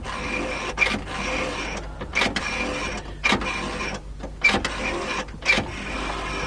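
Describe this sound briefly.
A rotary telephone dial being turned and whirring back for digit after digit, with clicks between digits.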